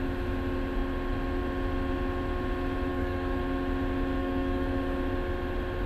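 Cat small wheel loader's diesel engine running steadily at about 1,800 rpm, heard from inside the cab as a steady hum with several even tones, while the lift arms are lowered slowly through a payload scale calibration cycle.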